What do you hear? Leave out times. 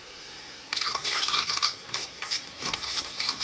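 A metal spoon stirring a liquid sauce marinade in a stainless steel bowl.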